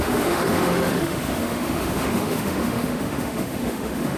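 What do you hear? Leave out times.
Steady rumble of street traffic: motor vehicles running past on the road beside the arcade.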